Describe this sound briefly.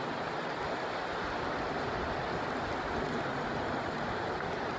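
Steady rush of a swollen, fast-flowing river.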